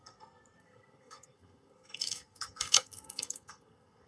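Handling noise from a PCP airgun being cocked and loaded between shots: a faint click about a second in, then a quick run of small clicks and rattles lasting about two seconds.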